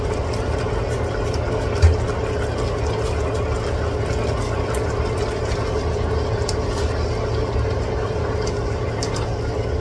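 Squid and string beans simmering in a little broth in a wok, over a steady low hum, with faint scattered ticks. A spatula stirs the pan in the later part, and a single soft thump comes about two seconds in.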